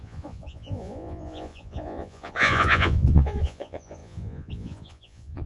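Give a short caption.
Aseel chickens clucking in short, repeated calls.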